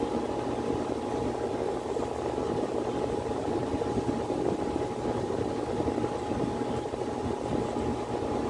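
Miller E2 series furnace running in heating mode: a steady rush of moving air with a thin, constant whine above it and a low hum beneath.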